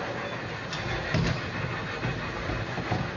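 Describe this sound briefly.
Indoor kiddie train ride running along its small track: a steady rattle from the cars, with sharp clicks from the wheels over the rail joints.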